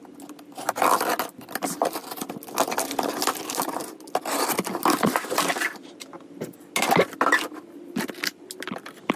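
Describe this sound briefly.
Packing tape being cut and torn off a cardboard shipping box, with irregular tearing, scraping and crinkling of tape and cardboard.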